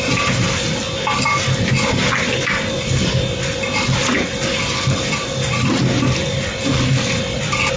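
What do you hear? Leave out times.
A hand mixing raw beef with spice powders and coconut oil inside an aluminium pressure cooker: faint, irregular mixing noise with small clicks against the metal pot.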